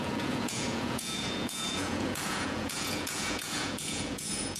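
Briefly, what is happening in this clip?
Hammer blows on red-hot steel on an anvil, struck quickly and evenly, with the anvil ringing after the blows.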